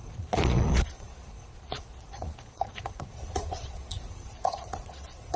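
Tennis rally on a hard court: a louder burst about half a second in as the serve is struck, then a scattering of faint sharp pops and taps from ball hits, bounces and shoe scuffs.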